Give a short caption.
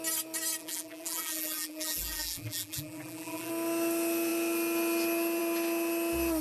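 Flex-shaft rotary tool with a sanding drum grinding the plastic of a model car body.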